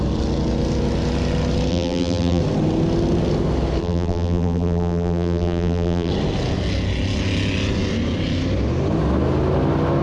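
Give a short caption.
Airboat engine and air propeller running under way, loud and continuous.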